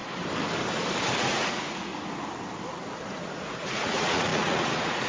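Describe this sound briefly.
Ocean surf.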